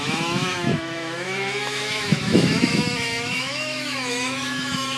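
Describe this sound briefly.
A crushed plastic water bottle wedged against a bicycle wheel's spokes, flapping on them as the bike is ridden to make an engine-like buzz whose pitch rises and falls with the wheel's speed.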